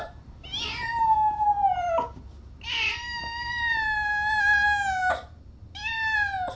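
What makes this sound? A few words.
cat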